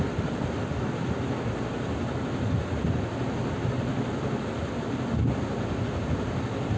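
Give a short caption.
Steady background noise, mostly low rumble with a little hiss, with a few soft low thumps.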